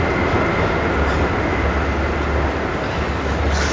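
Low, steady rumble of a car running, with engine and road noise.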